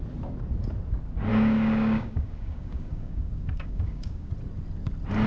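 A sailing yacht's bow thruster run in two short bursts about four seconds apart, each a steady humming whine over a rush of churned water, starting and stopping abruptly, as the yacht is worked off a tight berth. Under them, the yacht's engine idles with a steady low rumble.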